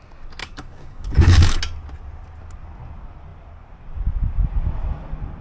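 Pit bike with a 170 engine being kick-started: a couple of light clicks, then a loud kick of the kickstarter about one and a half seconds in, and a low chugging about four seconds in as the engine turns over without catching.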